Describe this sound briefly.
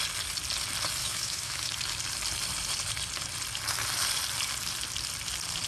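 A whole walking catfish frying in hot oil in a metal wok.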